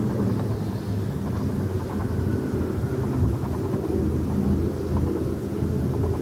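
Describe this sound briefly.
Steady low rumble of street background noise coming in at an open window, with a few faint light clicks over it.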